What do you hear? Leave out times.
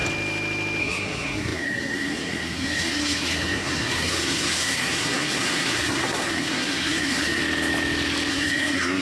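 A car engine running steadily.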